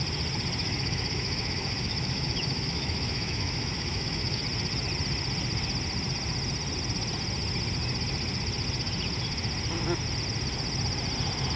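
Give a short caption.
Outdoor waterside ambience: a steady low rumble and a continuous high, even buzz, with faint short chirps scattered through it.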